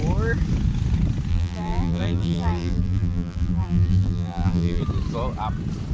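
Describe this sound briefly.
Wind buffeting a phone's microphone on an open beach: a loud, rough, low rumble throughout, with voices talking faintly now and then.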